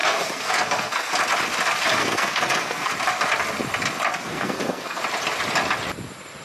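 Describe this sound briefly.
Loose rock clattering and crunching as heavy earthmoving machinery moves it, a dense run of knocks over a machine rumble.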